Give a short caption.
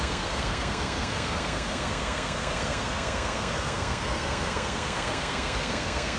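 Steady rushing of water released through a dam gate and churning in the river below.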